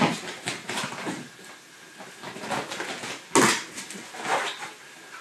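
Fennec foxes playing on a leather sofa: irregular scuffling and thumps of paws on the leather as they jump and scramble, with one louder thump about three and a half seconds in.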